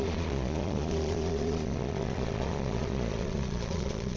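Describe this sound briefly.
Vehicle engine running under way, its pitch climbing as it accelerates and stepping down at gear changes.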